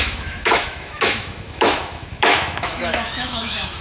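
Hammer driving a nail through a wooden plank into a bamboo post: five sharp blows, about one every 0.6 s. A man's voice follows near the end.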